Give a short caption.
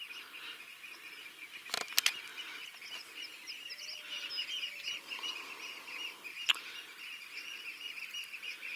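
Seabird colony.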